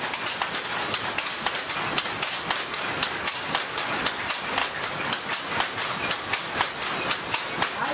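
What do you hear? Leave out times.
Wooden fly-shuttle hand looms at work: a dense, steady clacking of shuttles and beaters, with voices now and then.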